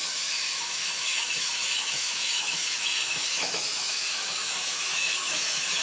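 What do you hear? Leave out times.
A steady hissing noise, even in level throughout.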